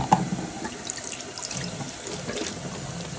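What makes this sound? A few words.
water faucet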